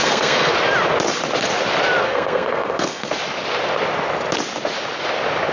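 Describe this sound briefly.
Royal Fireworks 'Solid Stone' consumer fireworks cake firing.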